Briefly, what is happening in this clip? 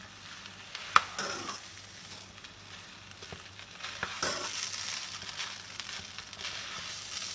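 Spatula stirring and scraping fried rice around a hot pan, with the rice sizzling. Short scraping strokes come one after another, with a few sharp clacks of the spatula against the pan.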